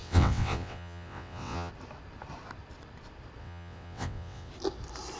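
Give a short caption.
Bumps and rustling as a man handles a small dog held against him close to the microphone.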